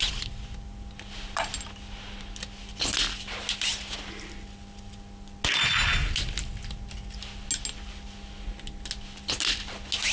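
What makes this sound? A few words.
rifle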